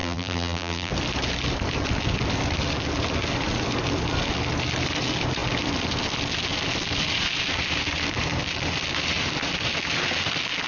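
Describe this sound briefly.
Steady rushing, crackly noise of moving along a gravel-strewn road, likely tyre noise and wind on the microphone.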